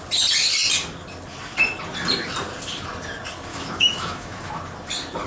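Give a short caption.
Green-cheeked conures in a wire cage making scattered scratches, clicks and brief high squeaks.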